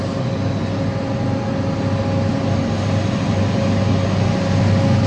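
Diesel-electric locomotives of an approaching freight train running, a steady rumble with a held tone, slowly growing louder.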